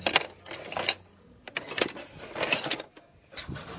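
Wooden and metal kitchen utensils knocking and clattering against each other as they are handled in a cardboard box, a series of sharp clacks. Near the end, the pages of a paperback book being leafed through.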